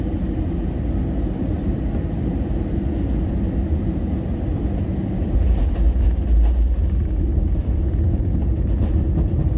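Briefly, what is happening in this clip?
Steady cabin noise of an Airbus airliner heard from a front-row seat.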